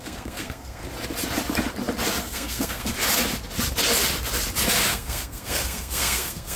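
Rolled diamond painting canvas rustling and scraping over a tablecloth as it is handled and pressed flat. It makes an irregular run of rustles and scuffs, loudest about halfway through.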